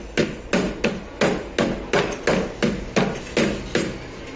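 Blender jar full of cake batter knocked down hard about a dozen times at an even pace of roughly three knocks a second, stopping about four seconds in: tapping to drive the air bubbles out of the batter.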